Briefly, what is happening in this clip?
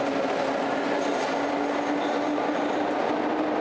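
Vintage R1/R9 New York City subway train pulling out of an underground station: the motors whine, rising slowly in pitch as it gathers speed, over a steady loud rumble with the wheels clacking on the rail joints.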